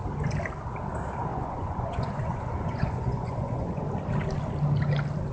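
Small ripples lapping and trickling at a sandy shoreline, with a low steady drone underneath that swells a little about four and a half seconds in.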